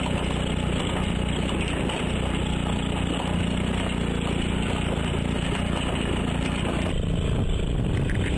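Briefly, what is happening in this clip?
Dzik 2 single-axle walking tractor's engine running steadily as it pulls a trailer loaded with straw bales.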